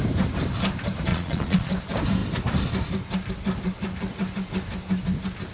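Steam train hauled by QR PB15 class locomotive 448, running with a rapid, even beat and steam hiss.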